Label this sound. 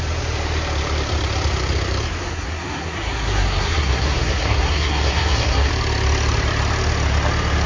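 truck engine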